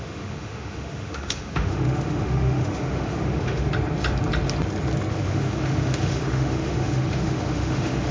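A pot of soup bubbling on a gas stove, with scattered light clicks of a ladle and spatula against the pot over a steady low hum; it all gets louder about one and a half seconds in.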